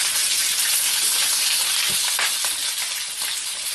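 Hot cooking oil sizzling in a wok: a steady fine crackle with a few sharper pops.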